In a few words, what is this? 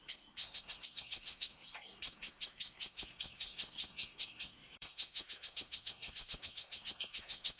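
sunbird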